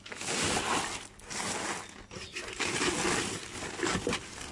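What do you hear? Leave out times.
Chickens clucking, with the rustle of woven plastic feed sacks and grain being scooped into a plastic bucket in repeated bursts, among scattered knocks and clicks.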